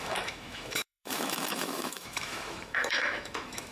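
Ratchet wrench working bolts on an engine's front pulleys: scattered metal clicks and clinks, with a short quick run of clicks about three seconds in as the loudest part. A moment of dead silence about a second in breaks it.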